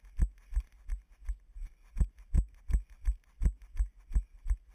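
Running footfalls, steady thumps about three a second, jolting a body-worn GoPro action camera as its wearer runs.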